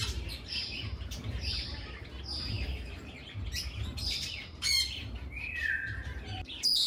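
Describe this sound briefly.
Jumbo zebra finches calling: a run of short, nasal chirps one after another.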